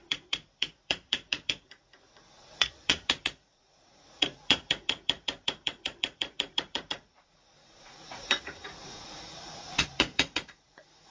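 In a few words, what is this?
hammer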